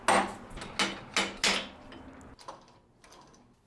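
Metal clanks and knocks as a chuck is fitted to a wood lathe's headstock: four sharp strikes in the first two seconds, then a few faint ticks.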